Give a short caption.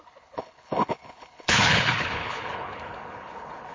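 Six short, loud turkey calls in quick succession.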